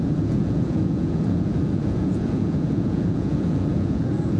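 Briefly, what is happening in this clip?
Steady low cabin noise inside a Boeing 767-300ER airliner on descent: engine and airflow noise heard from a window seat over the wing, unchanging throughout.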